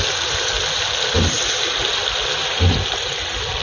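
Water poured into a hot pot of frying chicken and potatoes, hissing and sizzling steadily, with three short low thumps about a second and a half apart.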